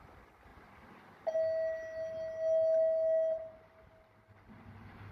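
A loud, steady single-pitched tone like a horn or alarm sounds for about two seconds, starting abruptly and stopping sharply, over a low hiss of wind and water.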